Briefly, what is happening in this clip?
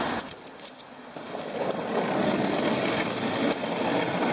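Longboard's urethane wheels rolling fast over smooth concrete: a steady rolling rush that swells and fades, and breaks off suddenly several times.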